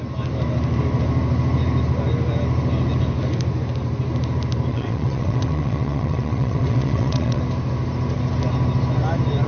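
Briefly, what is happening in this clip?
Steady engine and road drone of a moving vehicle heard from inside the cabin on a highway.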